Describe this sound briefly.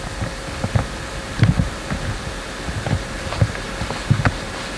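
Irregular knocks and rustles from a handheld camcorder being carried by someone walking, over a steady hiss.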